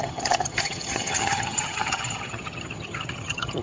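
Liquid poured from one plastic cup into another plastic cup onto salt in its bottom: a faint splashing pour, strongest in the first two seconds, then tapering off.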